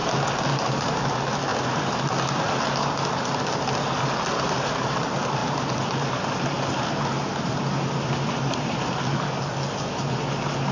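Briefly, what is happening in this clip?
HO-scale model train, a Proto 2000 EMD E8 diesel model hauling passenger cars, running on the layout track: a steady low motor hum with a dense, rain-like patter of small clicks and rattles from the wheels over rail joints and turnouts.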